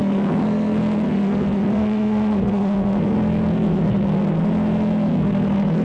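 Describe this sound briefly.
A live noise-rock band dominated by a heavily distorted bass droning a riff that rocks back and forth between two close low notes. The sound is loud enough to overload the small camera microphone, so the other instruments come through faintly.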